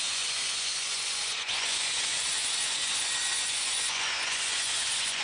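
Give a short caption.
Angle grinder grinding welded thin sheet steel, a steady high-pitched grinding hiss with a few short breaks, the motor's whine climbing back up after each.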